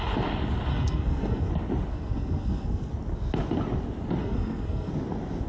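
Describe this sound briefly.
Distant fireworks going off: a handful of sharp bangs.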